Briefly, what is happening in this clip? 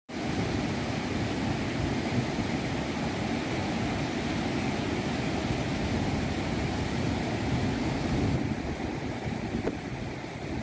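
Waterfall.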